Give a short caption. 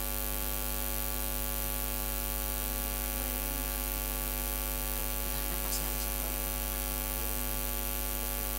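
Steady electrical mains hum with a stack of even overtones, unchanging throughout.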